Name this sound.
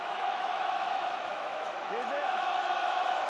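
crowd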